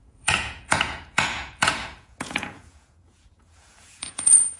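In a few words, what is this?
hammer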